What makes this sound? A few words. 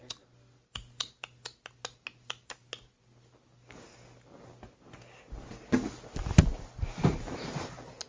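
clicks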